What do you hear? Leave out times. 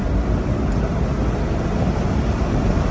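Steady road and tyre noise with engine hum inside the cabin of a 2016 Jeep Grand Cherokee Limited being driven.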